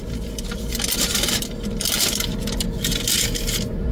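Paper fast-food bag crinkling and rustling on and off as a hand digs food out of it, over the steady hum of the car's air conditioning.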